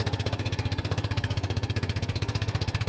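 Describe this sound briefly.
Small outrigger boat's engine running under way with a fast, even putter.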